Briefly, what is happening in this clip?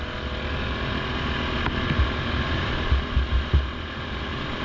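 Racing ride-on lawn mower's engine running steadily under load at speed, heard from on board, with a heavy low rumble underneath.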